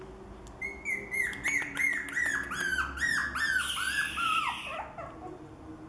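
Four-week-old Havanese puppy yelping: about ten short, high, arching yips, two or three a second, ending in a longer falling whine about four and a half seconds in.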